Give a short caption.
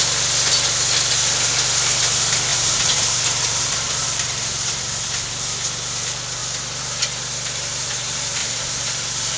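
Engine of a walk-behind two-wheel motor mower running steadily while it pushes hay with a front-mounted hay pusher.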